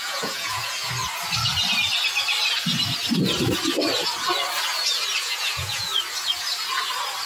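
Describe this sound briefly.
Wild birds chirping and twittering continuously in the background, many short quick calls overlapping.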